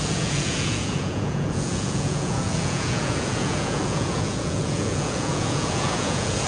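Steady machinery noise of a wafer production line running: the baking machine and conveyors carrying wafer sheets. The noise fades out near the end.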